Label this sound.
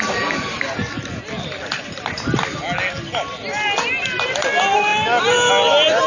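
yell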